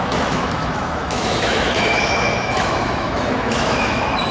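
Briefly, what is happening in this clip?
Badminton play in a large echoing sports hall: sharp racket hits on the shuttlecock several times, short squeaks of court shoes on the floor, and the steady din of other games on nearby courts.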